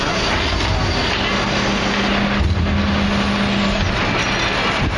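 Mercedes Econic refuse truck with a Dennis Eagle rear-loader body running its packing hydraulics over the engine: a steady machine hum that drops away about three and a half seconds in, with a heavier low rumble shortly before.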